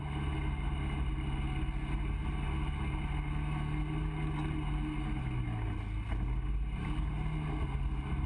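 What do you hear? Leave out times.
ATV engine running under way, its note holding steady and dipping briefly in pitch several times before picking back up.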